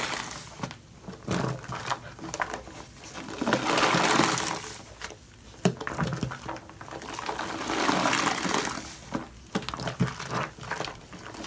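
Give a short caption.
A soft foam sponge squeezed and kneaded by hand in a sink full of thick shaving-cream lather.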